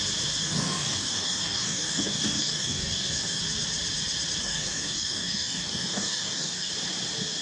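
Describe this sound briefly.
A motor vehicle passing.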